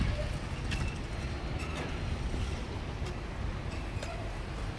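Steady low outdoor rumble with no clear pitch, with a few faint ticks about a second apart.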